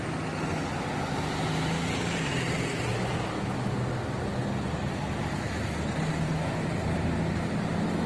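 Busy road traffic: a steady hum of engines and tyres from passing buses and cars, swelling a little around two seconds in as a bus goes by close.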